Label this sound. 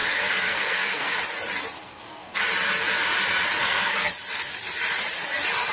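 water spray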